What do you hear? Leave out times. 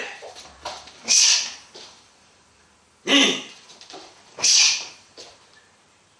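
Karate drill calls: a short shouted call.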